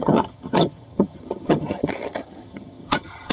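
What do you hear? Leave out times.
Steel shingle remover tool knocking and clicking against rusted nails behind cedar shingle siding as it is worked to hook and pull them: irregular sharp metal taps.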